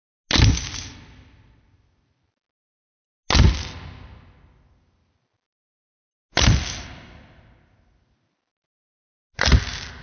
These are series of various flash bulb pop sounds designed by me for the war-themed short film project.
I've decided to create those myself from scratch, because I could not find any proper recordings of those rare vintage flash bulb which were closed lamps that contained a magnesium filament along with oxygen gas that would be ignited and create a significant pop followed by short crackle. Examples and also a reference for these I took from the opening scene of "Watchmen" (film, 2009) directed by Zack Snyder.
Materials from Soundly Pro library.